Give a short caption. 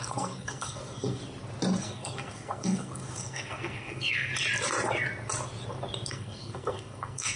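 Close-up eating sounds: soft, wet chewing and lip smacks as a mouthful of chicken pulao and curry is eaten by hand, with scattered small clicks throughout.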